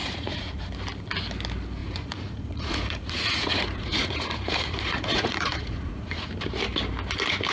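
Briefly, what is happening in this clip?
Cardboard packaging opened and handled by hand: box flaps and a cardboard insert rubbing and sliding, with scattered taps and a few sharp clicks.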